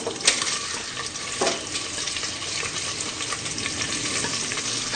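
Hot sunflower oil with whole spices (cinnamon, cardamom, cloves, cumin seeds) sizzling steadily in a pan on a gas stove, with a few light clinks of a utensil in the first two seconds.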